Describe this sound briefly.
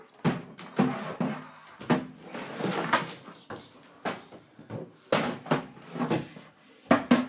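A series of irregular knocks and bumps, some in quick clusters, with short gaps between them.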